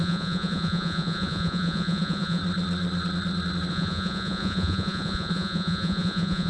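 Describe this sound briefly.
Steady high whine and hum of an FPV drone's electric motor and propellers running in flight.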